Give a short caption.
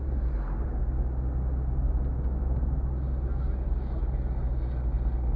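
Car engine and tyre noise heard from inside the cabin: a steady low drone while driving.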